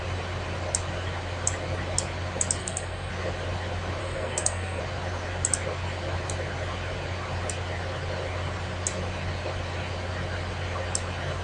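Computer mouse clicking about fifteen times at irregular intervals, some in quick clusters, over a faint steady hum.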